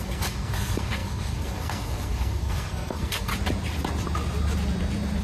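Tennis rally on a clay court: racket strings striking the ball, with two sharp pops about two seconds apart, the second near the end of the rally exchange, among fainter hits, ball bounces and scuffing shoe steps.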